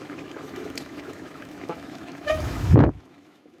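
Pot of tripe cooking down in a little water, bubbling and hissing steadily as the last of the water boils off. A short, muffled low rumble comes near the three-second mark, followed by a quieter stretch.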